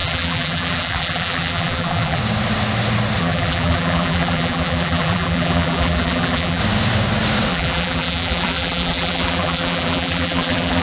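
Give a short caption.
John Deere 9880i STS combine harvesters working in standing maize, a steady loud drone of diesel engine and threshing machinery under a hiss of crop and machine noise.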